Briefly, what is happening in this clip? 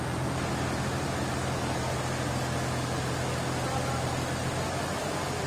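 Forklift engine running steadily while it pushes a huge, heavy tree root along the sawmill carriage.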